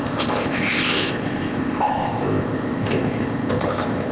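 Close chewing of a bite of chicken sandwich, with crisp crunches about half a second to a second in. A brief faint tone follows about two seconds in, and a few light clicks near the end as the sandwich is picked up from the plate.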